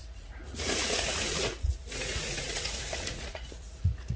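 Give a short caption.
Calligraphy brush drawing strokes across paper: a series of soft, scratchy swishes, one stroke after another, with a few light taps in between.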